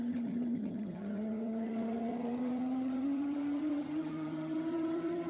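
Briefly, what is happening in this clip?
Legend race car's Yamaha motorcycle engine, heard from inside the cockpit during a race.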